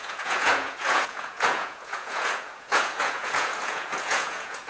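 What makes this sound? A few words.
plastic bag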